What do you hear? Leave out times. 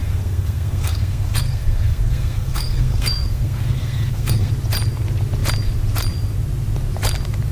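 Spinning reel being cranked through a lure retrieve: a steady low hum with scattered sharp clicks, with braided line fouling the reel's line roller bearing.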